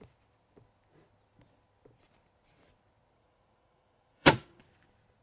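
A Diana AR8 .22-calibre spring-piston break-barrel air rifle fired once, about four seconds in: a single sharp report with a short tail. A few faint ticks come before it.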